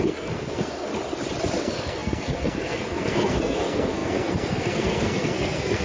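Wind buffeting the microphone over the steady wash of sea waves breaking against a concrete seawall.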